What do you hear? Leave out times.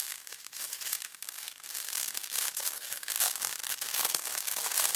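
Clear plastic packaging crinkling and rustling as hands handle and unroll a strip of small bags of diamond-painting drills in its plastic sleeve, with many small irregular crackles.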